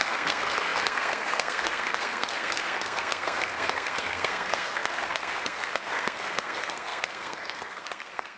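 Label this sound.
audience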